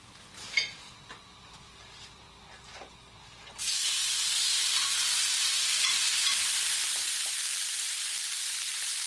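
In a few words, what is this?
frying pan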